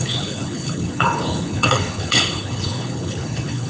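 Light clicks and taps of a plate and utensils being handled at a table, with three sharp clicks in the middle.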